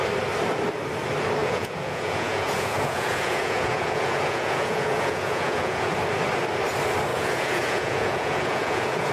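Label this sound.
steam engine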